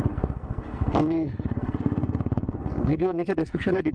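Motorcycle with an aftermarket exhaust cruising at a steady speed, its engine note even with a rapid, regular exhaust beat. A voice speaks over it briefly about a second in and again near the end.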